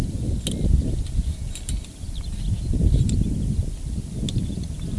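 Wind buffeting the microphone in a gusty low rumble, with a few faint clicks as the metal claw mole trap is handled.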